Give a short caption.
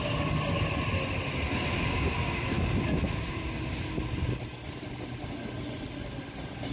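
Sydney Trains double-deck electric train passing close by: a loud rumble with wheel clatter over the rail joints and a slowly falling whine from its electric motors.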